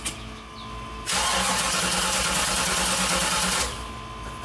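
Starter cranking the GMC school bus's gasoline engine for about two and a half seconds, with a rapid even pulsing as it turns over. It stops without the engine firing: the engine is getting no spark.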